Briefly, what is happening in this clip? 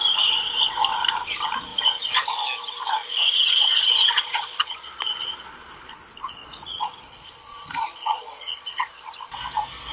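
Improvised experimental vocal performance: dense clicking mouth sounds mixed with held high tones.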